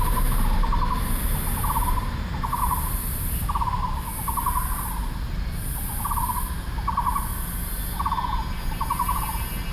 zoo zoo cafe, Fuxing Dist., Taoyuan City - Cicada and birds sound
Cicada cry, traffic sound, Birds
Taoyuan City, Taiwan, 10 August, 16:59